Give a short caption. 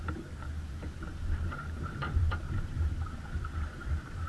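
Steady low rumble of wind and water on a GoPro's microphone aboard a sailing yacht under way under sail, with scattered light clicks and faint, indistinct voices.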